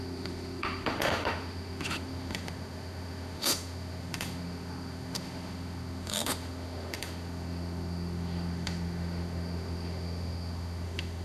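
Hands handling the carburetor and primer bulb parts of an Echo PAS 260 power head: a quick run of sharp clicks and taps about half a second in, then a few scattered single clicks. Under them runs a steady low hum with a thin, high, steady whine.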